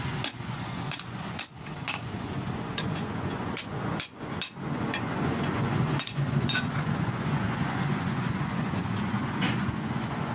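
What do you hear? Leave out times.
Hand hammer striking red-hot rebar on a small stake anvil, each blow with a short metallic ring.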